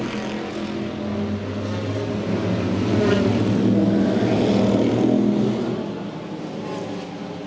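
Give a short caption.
Racing car engine sound.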